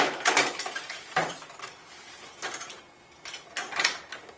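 Metal hand tools clinking and clattering in a steel tool cart drawer as it is handled, in several short bursts of knocks.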